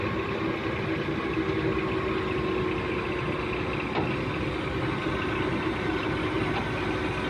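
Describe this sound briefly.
Large TCM forklifts' diesel engines running steadily under load while lifting a heavy transformer, with a few brief sharp clicks scattered through.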